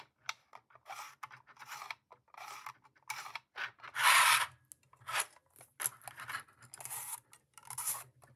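Plastic sliding door of a Bachmann model boxcar being slid open and shut by hand, a string of short scraping rubs, the loudest and longest about four and a half seconds in.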